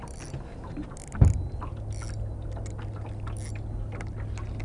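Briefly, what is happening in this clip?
A sharp thump.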